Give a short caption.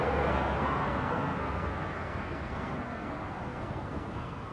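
Outdoor road traffic with a steady low rumble underneath.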